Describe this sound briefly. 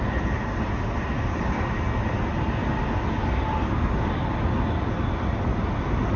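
Electric-hauled passenger train running at speed on the rails.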